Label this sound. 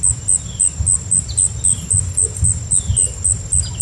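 insect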